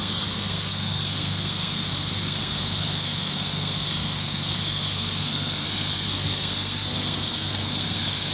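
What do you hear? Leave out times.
A steady, high chorus of insects over a low, even hum.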